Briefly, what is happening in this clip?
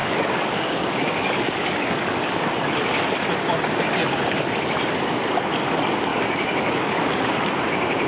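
Steady rush of river water around a moving inflatable raft.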